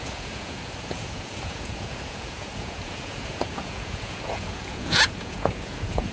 Soundscapes > Nature
rain hits leaves
The rain patters against the dense leaves.
leaves, rain, soundscape